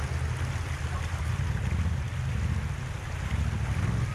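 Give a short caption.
Side-by-side UTV engine running and revving up and down as the machine crawls through a rocky river, over the steady rush of the river's rapids.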